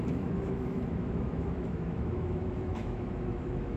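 Steady low background hum with a couple of faint clicks, one at the start and one about three seconds in.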